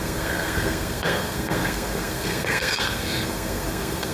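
A metal spoon stirring a thick chocolate icing paste in a glass bowl: soft scraping with a few faint clicks of the spoon against the glass, one just over a second in and a small cluster near the middle.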